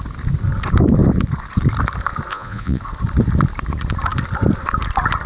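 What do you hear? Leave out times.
Muffled wash of shallow sea water heard underwater.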